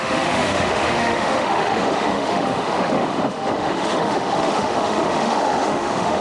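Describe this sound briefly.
Class 66 diesel locomotive hauling a ballast train past at close range.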